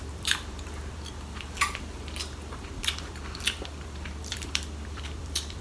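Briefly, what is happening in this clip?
Snow crab shell being cracked and picked apart by hand, with chewing.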